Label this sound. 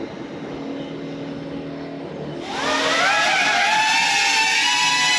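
drone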